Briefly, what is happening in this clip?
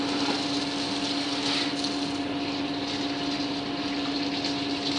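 Steady machine hum holding a low tone and a fainter higher tone over an even hiss, unchanging throughout.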